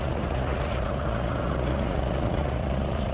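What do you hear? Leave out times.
Go-kart engine running hard at speed, its pitch dipping and climbing gently as the kart lifts off and gets back on the throttle. Heavy low wind rumble on the body-mounted camera's microphone sits underneath.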